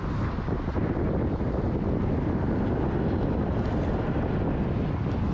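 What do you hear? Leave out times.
Steady rush of wind and road noise from riding a bicycle through city streets, with traffic around.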